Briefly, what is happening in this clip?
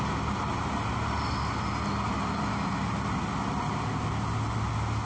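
Steady low hum with an even rush of background noise, unchanging throughout.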